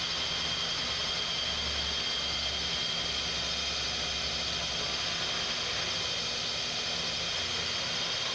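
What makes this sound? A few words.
milling machine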